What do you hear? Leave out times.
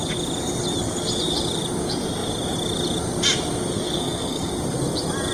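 Wetland ambience: a steady high insect drone.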